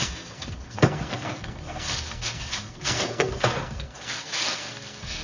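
Handling noise of a flat-screen TV being lowered and laid face down on a plastic folding table: scattered knocks and clicks, a sharp one about half a second in, with rubbing and rustling between.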